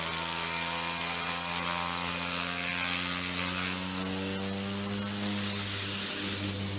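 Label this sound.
aircraft engine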